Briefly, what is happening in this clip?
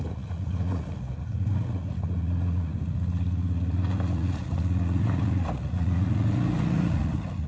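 ATV engine running and revving up and down as the quad churns through a flooded, ice-choked puddle, with occasional knocks and scrapes of broken ice against the machine.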